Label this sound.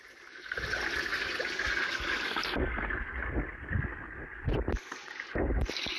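pond filter outflow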